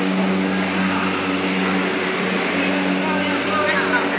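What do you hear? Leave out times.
A steady, low machine hum with a noisy wash over it, unchanging throughout.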